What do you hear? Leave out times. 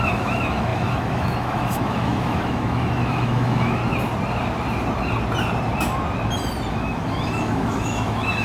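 A flock of gulls calling, long runs of short, quickly repeated calls that come and go, over a steady low hum of an engine running.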